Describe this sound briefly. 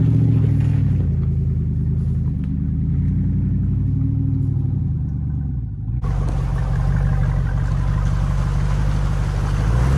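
Jeep Wrangler Rubicon 392's 6.4-litre Hemi V8, through an aftermarket exhaust, revving up and down again and again as it crawls over creek-bed boulders.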